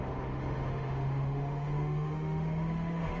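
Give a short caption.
Turbocharged Toyota 2ZZ 1.8-litre four-cylinder engine in a Toyota MR2 Roadster, heard from inside the cabin while driving. The engine note dips and picks up again a couple of times.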